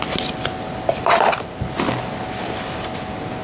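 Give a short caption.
Handling of a paper warranty booklet and watch packaging: scattered small clicks and brief paper rustles.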